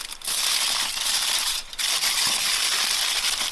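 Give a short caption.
Aluminium foil crinkling and crumpling as it is folded and wrapped by hand, with a couple of brief pauses.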